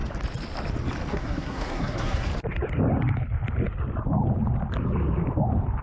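Whitewater rushing and splashing over the nose of a surfboard close to a board-mounted action camera. About two seconds in, the hiss cuts off suddenly and the sound turns muffled and low, with sloshing and small pops, as the camera dips into the water.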